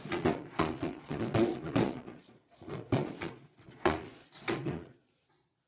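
A cloth rubbed hard along the slats of a louvered window shutter: about ten short scraping, knocking strokes, roughly two a second, with a pause about two seconds in. The strokes stop about a second before the end.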